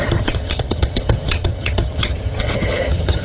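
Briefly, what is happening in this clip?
A brush scrubbing gold leaf down onto the adhesive on a paper page: irregular crisp crackling and rustling of the thin leaf and paper, pressing it onto the sticky spots so they are covered.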